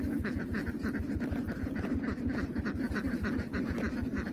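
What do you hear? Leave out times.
Many ducks quacking in quick, overlapping calls, over a steady low hum.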